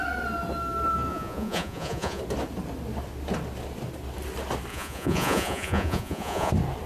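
Sounds of a racing pigeon being handled: faint rustles and clicks, then three sharp thumps about half a second to a second apart as its wing is drawn out and spread. Near the start a single drawn-out, slightly falling call is heard, the kind of call that comes from pigeons in the loft.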